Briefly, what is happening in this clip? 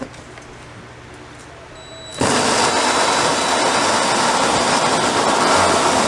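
Cordless Craftsman drill driving a 3.5-inch hole saw into wall paneling.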